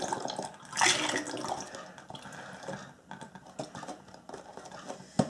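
Apple juice pouring from a carton through a plastic funnel into a 5-litre aluminium keg, a trickling, splashing liquid sound that surges about a second in and then thins out. A few sharp clicks come near the end.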